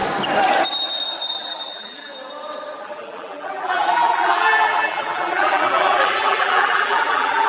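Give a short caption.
A basketball being dribbled on a wooden gym floor during play in a large indoor hall, with players' voices calling out over it.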